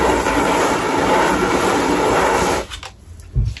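Hot steam iron's soleplate rubbed in circular motions over table salt spread on newspaper, the salt working as an abrasive to scour off limescale: a steady scraping that stops suddenly about three seconds in as the iron is lifted.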